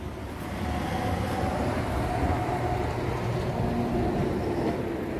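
A steady low mechanical rumble with a faint hum in it, swelling about half a second in and easing off near the end, like a heavy vehicle or train passing.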